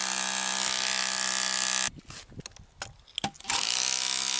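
Makita DHR202 cordless rotary hammer in hammer-only mode, its pointed chisel bit hammering into an old reinforced concrete slab. It runs steadily, stops about two seconds in with a few knocks of loose concrete, and starts hammering again near the end.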